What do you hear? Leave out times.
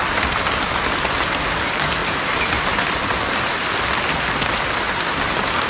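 Steady rain falling and pattering on surfaces, an even hiss with scattered drop patter.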